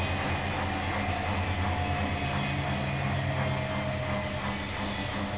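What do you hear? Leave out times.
Beko 2612C front-loading washing machine in its intermediate spin, with the drum turning and the motor whining. The motor's pitch falls slowly, as the drum winds down from the spin.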